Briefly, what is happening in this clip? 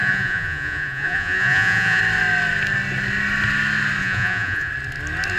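Ski-Doo MXZ 600 snowmobile engine running under way.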